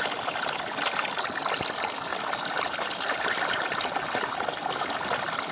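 Irrigation water pouring from a pipe outlet into a shallow, flooded rice paddy, splashing steadily.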